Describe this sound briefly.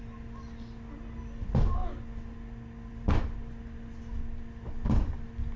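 Irregular thumps and knocks of a child moving about a room with a wooden floor, about ten in all, spaced unevenly.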